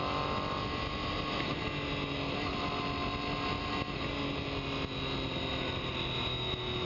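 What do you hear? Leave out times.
Vehicle engine heard from an onboard camera, pulling up through the gears: the pitch climbs, drops at each shift and climbs again, holds steadier for a while.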